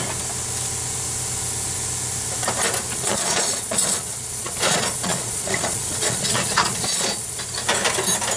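Hand ratchet clicking in several short bursts as a rusted lower shock-absorber nut on the rear axle is worked loose, over a steady hiss.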